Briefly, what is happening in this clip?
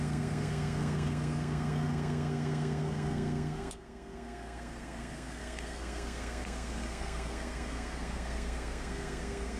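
Van Norman #555 grinder running with a steady, even hum.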